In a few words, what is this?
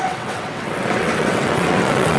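level crossing traffic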